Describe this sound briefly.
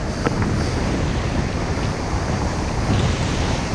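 Wind buffeting a camera microphone during paraglider flight: a loud, steady, deep rush that swells and eases.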